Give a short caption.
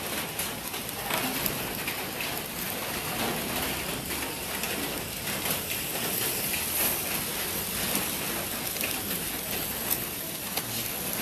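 A hand-held sparkler burning: a steady fizzing hiss peppered with tiny crackles from the sparks.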